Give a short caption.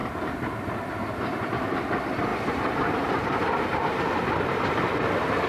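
Southern Railway Schools Class three-cylinder 4-4-0 steam locomotive 30925 passing with its coaches, with a rhythmic clatter of wheels over the rail joints.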